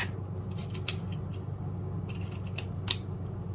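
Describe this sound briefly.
Green 3D-printed plastic parts of an AMS Saver snag cutter being handled and pressed together by hand.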